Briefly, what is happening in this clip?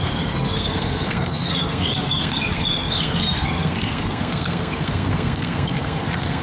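Two cats licking and nibbling a peeled banana: faint wet licking and smacking clicks.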